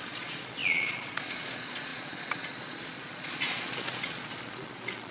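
Outdoor ambience with a steady high hiss and scattered faint clicks. About half a second in, one short high animal call drops in pitch and then holds briefly.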